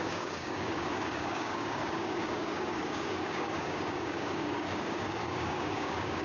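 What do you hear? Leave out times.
A field of dirt late model race cars' V8 engines running together as a loud, steady drone.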